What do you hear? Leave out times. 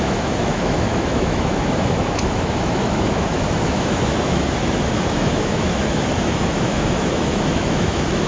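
Mountain stream water rushing steadily over rocks in shallow riffles.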